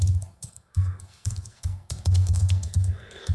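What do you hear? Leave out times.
Computer keyboard typing, fast runs of keystrokes broken by short pauses.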